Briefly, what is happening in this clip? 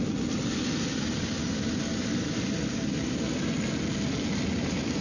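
Burger patties sizzling on a pellet grill's grate as they are flipped with a spatula.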